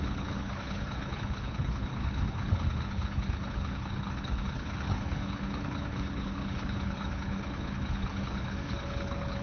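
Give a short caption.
Heavy diesel earthmoving machinery running steadily under load.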